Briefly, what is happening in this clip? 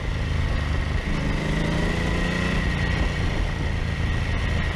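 Ducati 900SS bevel's air-cooled 90-degree V-twin running under way, its pitch rising and falling several times with throttle and gear changes, over heavy wind rumble on the microphone. A steady high whine runs underneath.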